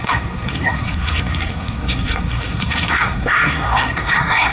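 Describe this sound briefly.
Children calling out and chattering while playing, with a few sharp, isolated clicks of badminton racquets hitting a shuttlecock between the bursts of voices.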